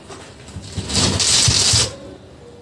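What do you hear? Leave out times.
Chocolate chips being scattered by hand onto cake batter in a bowl.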